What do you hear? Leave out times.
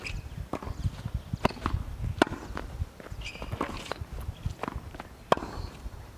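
Tennis rally on a hard court.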